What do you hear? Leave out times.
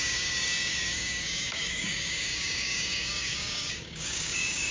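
Electric motors of a Huina radio-controlled excavator whining in bursts as the boom and bucket move. Each burst holds a steady pitch, and the sound cuts off and changes abruptly several times.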